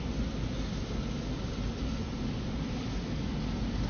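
Steady low rumble of indoor background noise, with no distinct events.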